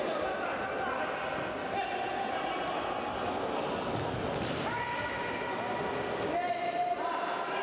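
Indoor futsal match: the ball being kicked and bouncing on the sports-hall floor, with players calling out, all echoing in the large hall.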